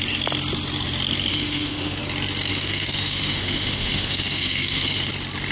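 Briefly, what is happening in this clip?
8 hp diesel engine of a water pump set running steadily, with water pouring from the irrigation pipe outlet onto the field.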